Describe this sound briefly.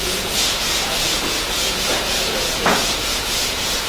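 Chalkboard duster scrubbing across a blackboard in quick back-and-forth strokes, wiping off chalk.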